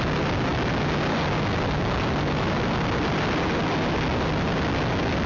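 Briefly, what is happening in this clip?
Electric motor and spinning propeller of a Multiplex EasyGlider radio-controlled motor glider under power in flight, heard from the aircraft itself: a loud, steady low hum over a continuous rush of air.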